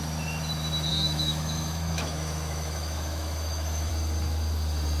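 Diesel engines of a hydraulic excavator and a Howo dump truck running steadily at a sand pile, with a single sharp knock about two seconds in.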